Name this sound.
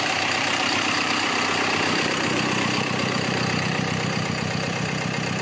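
backhoe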